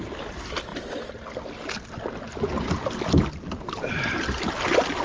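Knocks and scrapes on a small boat's hull and gunwale, with water stirring around it, as the boat is pushed by hand through shallow water off a sandbar. One louder thump comes about three seconds in.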